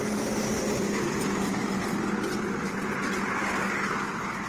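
Steady motor-vehicle engine hum with road traffic noise, swelling a little near the end.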